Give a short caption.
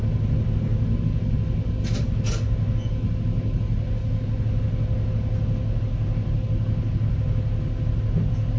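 Diesel railcar (JR Central KiHa 11) running along the line, heard from inside: a steady engine drone and wheel rumble.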